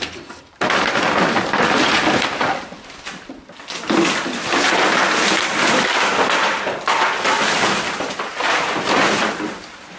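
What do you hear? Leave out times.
Bamboo roof battens and dry palm-leaf thatch being pulled down and falling onto a heap of dead palm leaves: rustling, crackling and clattering in several long spells.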